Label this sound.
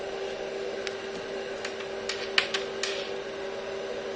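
touchscreen taps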